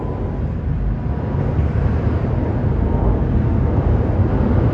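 Twin-engine widebody jet airliner passing overhead on its way in to land, a low rumble from its engines that slowly grows louder.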